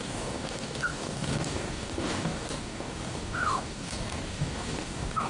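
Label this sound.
puppy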